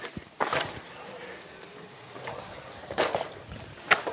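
Gravel bike on skatepark concrete: a handful of sharp knocks and clatters, the loudest just under a second in and about three seconds in, over light rolling noise.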